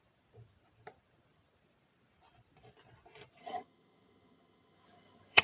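Two sharp hand claps about a quarter second apart near the end, clapped to trigger a homemade transistor clap switch. Faint rustling and handling noises come before them.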